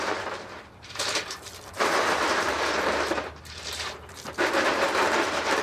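Ice cubes poured and clattering into a plastic tub to make an ice-water bath, in three rattling bursts with short pauses between.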